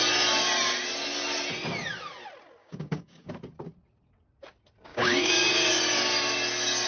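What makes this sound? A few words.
miter saw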